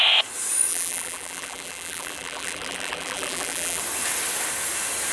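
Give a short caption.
Loaded double-stack intermodal train rolling past: steel wheels running on the rail, with high-pitched wheel squeal coming and going several times.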